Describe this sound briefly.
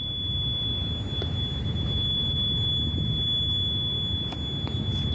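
Cable locator receiver sounding a steady high-pitched tone, unchanging in pitch, while it picks up the track-circuit signal. A low rumble runs underneath, with a few faint clicks.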